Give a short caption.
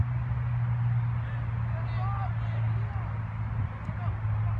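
Distant shouts and calls from soccer players on the field, short and scattered, over a constant low rumble.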